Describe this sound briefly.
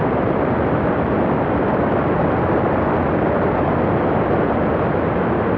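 Steady, loud rush of wind and engine noise from a TrueLite Part 103 ultralight aircraft in flight, holding even throughout.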